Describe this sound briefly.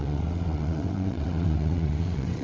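Yamaha Mio i125 scooter's single-cylinder engine running, freshly rebuilt with a new piston and cylinder block, with road traffic passing.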